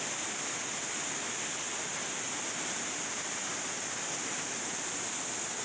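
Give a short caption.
Fast mountain river rushing in whitewater rapids over boulders: a loud, steady rush of water.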